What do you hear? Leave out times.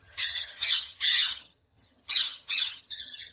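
A flock of budgerigars chattering: rapid, high-pitched chirps and squawks overlapping one another.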